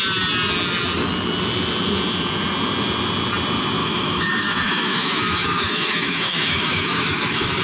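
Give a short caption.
Small handheld rotary tool running, its pitch dipping and recovering as it bears on the work.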